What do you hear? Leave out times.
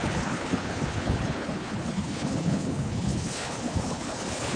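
Small ocean waves breaking and washing up a sandy beach, the surf swelling and easing, with wind buffeting the microphone.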